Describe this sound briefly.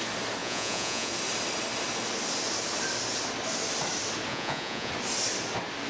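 Seibu Tamagawa Line electric commuter train moving along the station platform, its wheels clattering over the rail joints.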